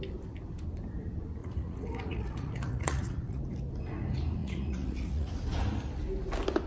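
Cat crunching dry kibble off a concrete floor: faint, scattered crunches and clicks.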